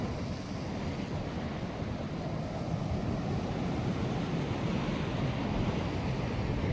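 Sea surf breaking against rocks: a steady rushing wash of waves.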